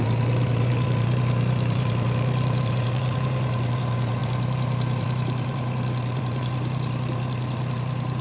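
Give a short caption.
Firewood being split on a chopping block.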